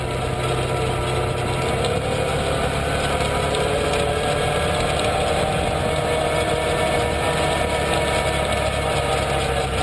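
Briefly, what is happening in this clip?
Off-road vehicle engine running steadily while driving along a dirt trail.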